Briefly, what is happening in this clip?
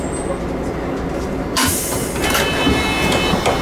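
Toyohashi Railway Mo 800 tram running, a steady low rumble of the car on the rails.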